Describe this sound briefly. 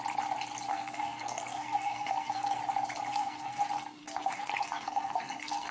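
A thin stream of liquid pouring from a pump-fed copper pipe and splashing into a plastic tub.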